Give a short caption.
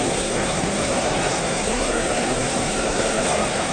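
Heavy rain falling steadily, with the murmur of a large crowd's voices underneath.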